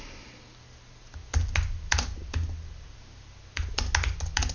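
Computer keyboard typing: a handful of keystrokes starting about one and a half seconds in, a short pause, then a quicker run of keystrokes near the end.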